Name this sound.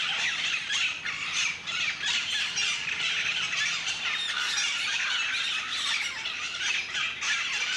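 parrot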